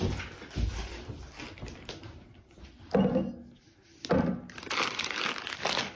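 Two glass bottles set down one after the other on a wooden table, each with a sharp knock, about a second apart, followed by rustling and handling noise.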